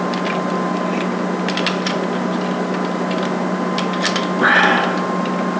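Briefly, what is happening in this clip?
Plastic parts of a Power Rangers High Octane Megazord toy clicking and rattling as they are handled and their pegs pushed into holes.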